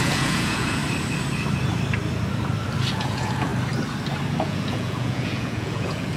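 Small boat's motor running steadily at low speed, a low hum, with a few faint clicks.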